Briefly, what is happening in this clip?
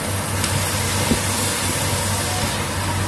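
Diced tomatoes sizzling in hot oil in a nonstick saucepan.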